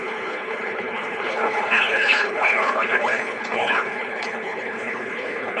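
Sound system of a Lionel Burlington F3 diesel model locomotive playing its diesel engine sound, running steadily after the dispatcher start-up call, with a voice briefly heard about two to four seconds in.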